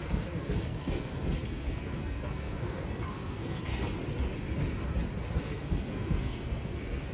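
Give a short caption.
Freight train of tank cars rolling past: a steady rumble of steel wheels on rail, with occasional light clicks.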